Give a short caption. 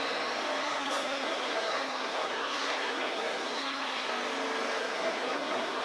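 Homemade dowel-making machine running under load: two electric motors drive a cutter head that shaves a wooden stick round while a half-horsepower gearbox motor pulls the stick through.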